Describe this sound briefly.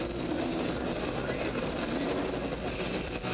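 Dirt-bike engines running and revving together in a large indoor hall, a loud, steady mix.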